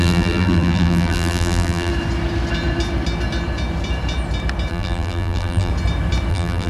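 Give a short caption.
Union Pacific diesel locomotives' multi-chime horn sounding for a grade crossing: a long blast, a short one.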